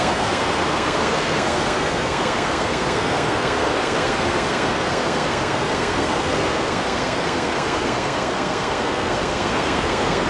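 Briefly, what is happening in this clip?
Steady rushing water, an even unbroken noise that neither swells nor pauses.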